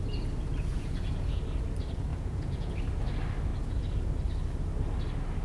北寮漁港, Huxi Township - In the fishing port pier
In the fishing port pier, Birds singing, Small village
Zoom H2n MS +XY
Huxi Township, 澎14鄉道